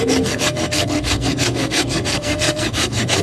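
A fast, even rhythm of rasping strokes, high-pitched and steady, with a faint thin tone now and then.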